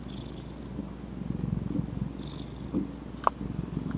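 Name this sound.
cat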